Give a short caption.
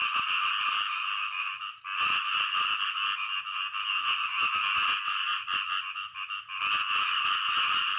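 Khiat i-mo frogs (เขียดอีโม่) calling for mates after rain: a continuous, dense, rapid croaking chorus.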